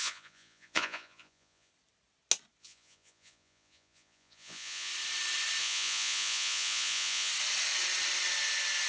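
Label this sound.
spray can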